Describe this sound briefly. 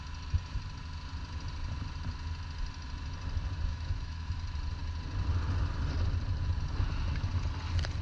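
Hitachi ZX55U-5A midi excavator's diesel engine running steadily, swelling louder at times as the upper structure slews and the boom and arm are raised on hydraulic power.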